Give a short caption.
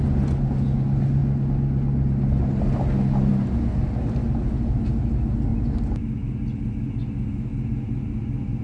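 2003 Dodge Ram's 5.7-litre Hemi V8 running as the pickup drives slowly, heard from inside the cab: a steady low engine rumble.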